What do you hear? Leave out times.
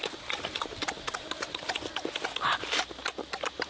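Close-up eating sounds of a boy biting and sucking flesh off a grilled fish.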